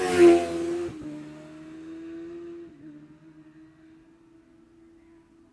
Jacksons Ln, Scarborough, UK - Gold Cup 2020 ...
Gold Cup 2020 ... Classic Superbike practice ... Memorial Out ... dpa 4060s to Zoom H5 clipped to bag ...
11 September, 11:07